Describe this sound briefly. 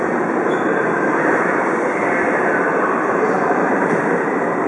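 Steady city ambience from a busy crossing: a continuous wash of traffic and crowd noise with indistinct voices mixed in, unchanging throughout.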